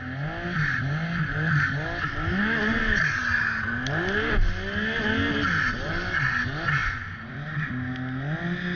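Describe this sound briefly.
Turbocharged Yamaha SR Viper M-TX snowmobile's four-stroke three-cylinder engine revving up and down as the throttle is worked under load in deep powder, over a steady hiss.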